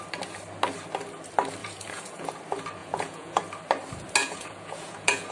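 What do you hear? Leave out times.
Wooden spatula stirring cashews and almonds around a non-stick pan as they roast in a little ghee: irregular scrapes and the clicks of the nuts knocking against the pan, with a faint sizzle underneath.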